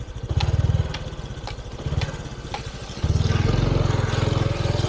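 Moped engine running while being ridden, opened up briefly about half a second in and again around two seconds, then held at higher throttle from about three seconds in.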